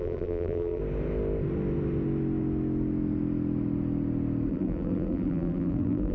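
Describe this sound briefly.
Aprilia Tuono V4 1100 Factory's V4 engine running through a Graves slip-on exhaust, its revs climbing and dropping back several times as the bike accelerates and slows through the bends, over a steady rush of wind.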